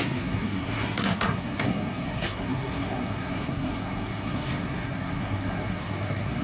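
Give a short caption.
Wooden spatula knocking against a frying pan while a thick saucy chicken stir-fry is stirred.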